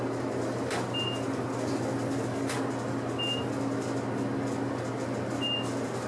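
U.S. Elevator traction elevator car descending: a steady hum in the cab, with a short high beep about every two seconds as the car passes each floor, and two sharp clicks in the first half.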